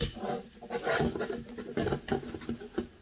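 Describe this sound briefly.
Hands handling a disinfecting-wipes canister and a phone case on a table: a run of clicks and knocks with rustling.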